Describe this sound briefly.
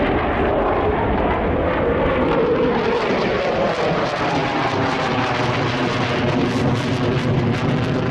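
F-15 fighter jet's twin turbofan engines, loud and steady as the jet flies overhead.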